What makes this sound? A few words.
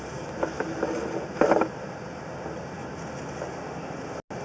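sewer camera cable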